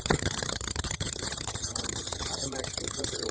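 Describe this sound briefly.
Dense, sputtering crackle of high-voltage arcing from a neon sign transformer driving a Cockcroft-Walton voltage multiplier.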